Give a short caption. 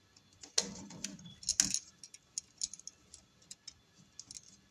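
Irregular small clicks and metal clinks of hand tools and wires being worked at a light switch while its bare copper ground pigtail is fastened on.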